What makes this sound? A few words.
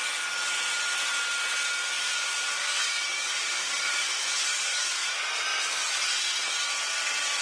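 belt sander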